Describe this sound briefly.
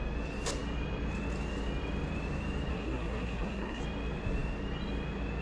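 Town street sound.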